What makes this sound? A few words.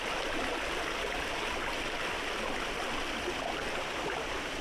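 stream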